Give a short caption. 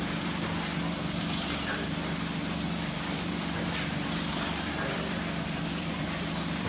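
Kiefel KMD 78 roll-fed thermoforming machine running: a steady mechanical hum with scattered clicks and hisses.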